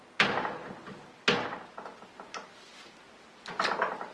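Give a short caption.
Metal-headed mallet striking a brass lighter tube held in a bench vise.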